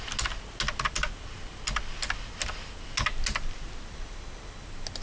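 Typing on a computer keyboard: a string of irregular keystrokes that stops about three seconds in.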